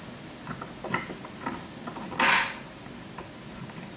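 Light clicks and taps of hands working at a metal fly-tying vise, with one sharp clack a little past halfway. The vise had nearly let go of the hook.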